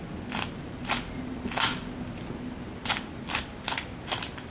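A Qiyi Valk 3 speedcube being turned slowly through a U-perm algorithm: about ten soft plastic clicks as its layers are turned and snap into place, one louder clack a little under two seconds in.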